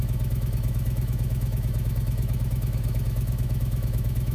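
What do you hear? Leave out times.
Harley-Davidson Evolution 1340 cc V-twin with a freshly fitted Mikuni flat-slide carburettor.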